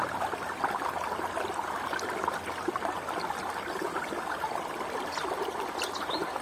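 Shallow stream water running steadily over mossy stones, cutting off suddenly about six seconds in.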